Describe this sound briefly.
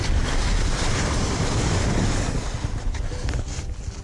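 Wind buffeting the microphone over a steady hiss of skis sliding on spring corn snow during a fast downhill run.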